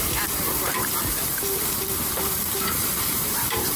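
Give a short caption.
Split-log wood fire crackling under steaks on a steel grill grate.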